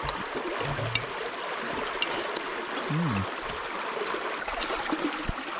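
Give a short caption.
Water flowing and trickling steadily, with occasional faint clicks.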